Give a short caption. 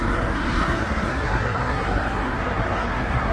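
Steady hum of distant road traffic, an even wash of noise with no single event standing out.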